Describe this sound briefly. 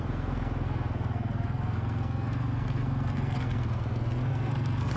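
Car engine running steadily while driving on a dirt track, heard from inside the cabin.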